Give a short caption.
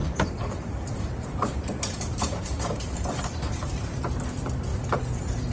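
Hand screwdriver driving a screw through a plastic frunk bin into its mounting bracket: scattered light clicks and ticks of the tool and bin.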